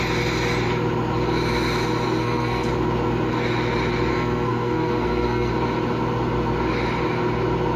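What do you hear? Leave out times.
Frigidaire over-the-range microwave oven running with a steady hum.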